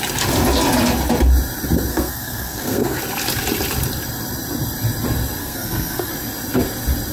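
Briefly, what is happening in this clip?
Metal tongs knocking against a stainless steel pot as blanched cabbage leaves are lifted out of the hot cooking water, with the water splashing and dripping.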